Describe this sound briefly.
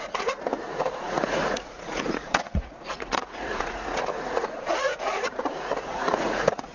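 Skateboard wheels rolling and carving on a smooth concrete bowl, with several sharp clacks of the trucks and board striking the metal coping and landing.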